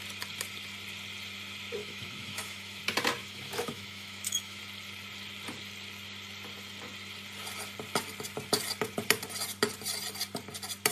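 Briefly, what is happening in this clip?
Metal spatula stirring and scraping Massaman curry paste into frying coconut cream in a wok. It opens with a steady sizzle and a couple of knocks.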